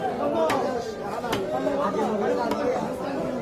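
A cleaver chopping through a bhetki (barramundi) fillet onto a wooden log chopping block: about five separate sharp chops at uneven intervals, over a steady background chatter of voices.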